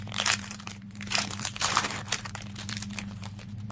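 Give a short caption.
A foil trading-card booster pack (Yu-Gi-Oh Star Pack) being torn open and crinkled by hand.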